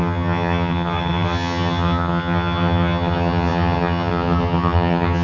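Diesel locomotive engines running with a steady low rumble and a faint steady whine above it.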